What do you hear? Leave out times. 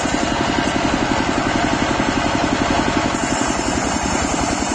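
A circular saw blade on a trailer-mounted sawmill rips teak slabs into planks, driven by the sawmill's engine running steadily. The high cutting noise comes and goes a few times as slabs are fed through and pulled back.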